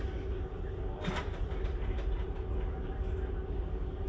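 Steady low rumble with a constant hum, as of a large ferry's engines and storm wind heard on board, with a few short clicks, one about a second in.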